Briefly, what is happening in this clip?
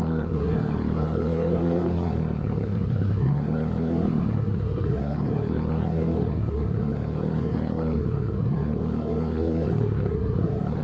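Motorcycle engine running under the rider.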